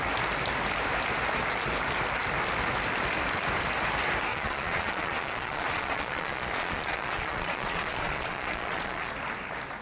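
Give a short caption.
Audience applauding.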